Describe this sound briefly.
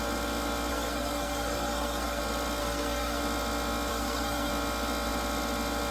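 Traeger pellet grill running with its lid open, a steady electric hum from its fan that holds unchanged throughout.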